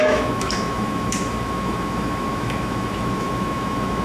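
A small metal cup knocks sharply once against a stainless steel mixing bowl while scooping batter, followed by two lighter clinks. A faint steady high hum runs underneath.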